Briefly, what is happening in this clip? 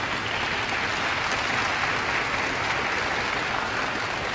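Sparse audience applause echoing in an ice arena, slowly dying away as the skating couple settles into their starting pose.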